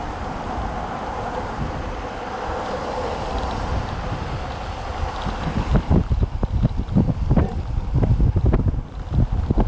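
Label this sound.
traffic, wind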